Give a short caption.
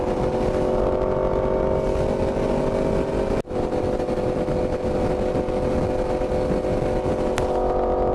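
Sport motorcycle engine running at a steady cruise under heavy wind rush.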